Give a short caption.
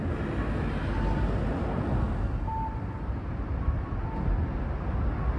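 Street ambience: a steady rush of passing road traffic with a low rumble and wind buffeting the microphone.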